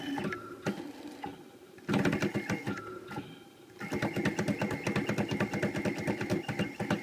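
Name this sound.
CNC mill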